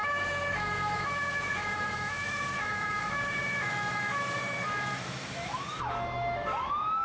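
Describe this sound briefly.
UK emergency vehicle sirens in turn. First an ambulance siren cycling rapidly.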